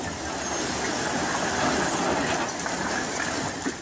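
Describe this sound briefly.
A large truck's engine running steadily under load, with some clattering.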